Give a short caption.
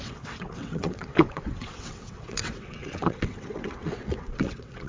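Handling noise of fishing tackle in a small boat: scattered small clicks and knocks from the spinning rod and reel.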